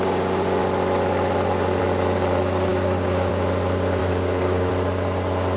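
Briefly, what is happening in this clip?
Diesel engine of a piece of heavy earthmoving equipment running at a steady speed, a deep even drone that keeps the same pitch throughout.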